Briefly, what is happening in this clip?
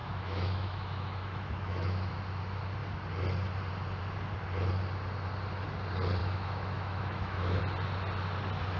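Straight-piped New Holland six-cylinder tractor engine running under load while pulling a working square baler.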